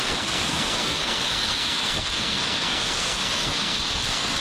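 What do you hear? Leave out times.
Whitewater rapids on the French Broad River rushing steadily and loudly, with buffeting on the microphone.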